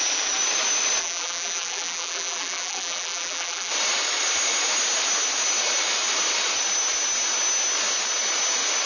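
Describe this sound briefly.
Jet dragster turbine engines running at the drag strip's start line: a loud, steady hiss with a high whine held on one pitch, creeping slightly higher.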